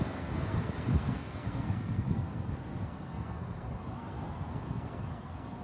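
Street traffic noise: a car driving past across the cobbled square, with wind rumbling on the microphone.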